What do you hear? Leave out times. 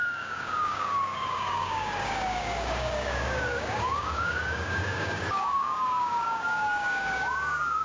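Fire department emergency vehicles' sirens wailing.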